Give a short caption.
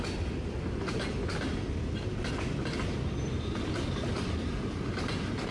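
Freight train cars rolling past: a steady noise of steel wheels on the rails, with frequent irregular clicks and clacks as the wheels cross rail joints.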